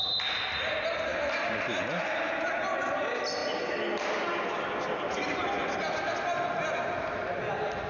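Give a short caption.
Basketball game in a large gym: a ball bouncing on the hardwood court among players' voices calling out, all echoing through the hall.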